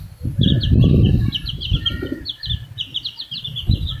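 Many small birds chirping in rapid, high-pitched peeps, several a second, with low rumbling knocks and handling noise underneath, loudest about a second in.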